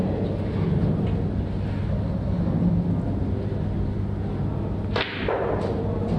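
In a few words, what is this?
pool cue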